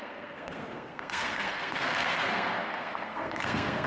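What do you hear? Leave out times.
Ball hockey play in a gymnasium.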